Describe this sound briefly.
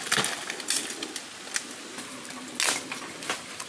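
Dry twigs and vines snapping and cracking by hand amid rustling brush: irregular sharp cracks, a few of them loud, over a light hiss.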